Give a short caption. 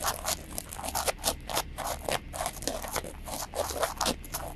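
Cotton swabs rubbing and scratching inside both silicone ears of a binaural ASMR microphone, heard close up as many quick, irregular scratching strokes.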